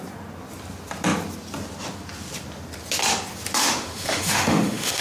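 Paper banknotes being counted by hand: a few brief, crisp rustles of the bills about a second apart, over quiet room tone.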